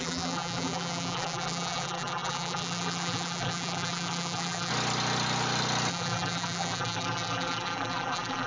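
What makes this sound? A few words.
generator engine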